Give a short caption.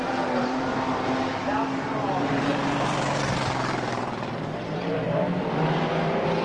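Several stockcar engines racing around a dirt oval. Their pitch keeps rising and falling as the cars accelerate and lift around the track.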